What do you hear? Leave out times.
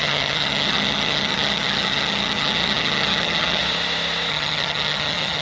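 Kenworth truck's diesel engine running steadily, powering the hydraulics of a truck-mounted Hiab knuckle-boom crane as the boom is moved.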